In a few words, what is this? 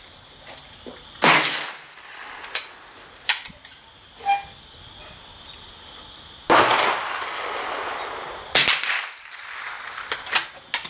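gunshot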